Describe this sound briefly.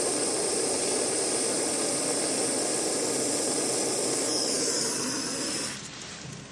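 Jeweller's soldering torch on flame No. 1 hissing steadily as it melts a small piece of gold into a ball on a soldering block.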